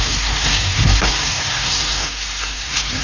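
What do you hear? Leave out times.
Food sizzling with a steady hiss while a spatula stirs, scraping and knocking against the pot and pan now and then.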